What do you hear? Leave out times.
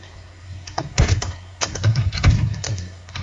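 Typing on a computer keyboard: runs of quick key clicks in several bursts with short pauses between them.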